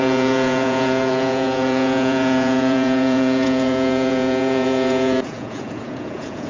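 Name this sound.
ship horn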